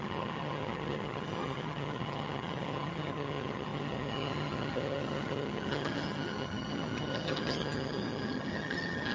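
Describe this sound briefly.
Steady rumbling noise of a moving vehicle.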